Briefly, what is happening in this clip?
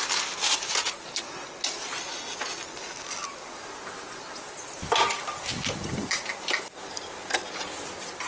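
Dry wood being handled and laid in a stone oven: rustling, rubbing and scraping of kindling and split logs.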